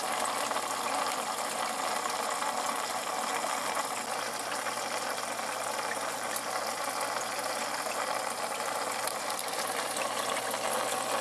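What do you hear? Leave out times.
Steady aquarium water noise with a dense crackle of fine clicks and a faint low hum beneath.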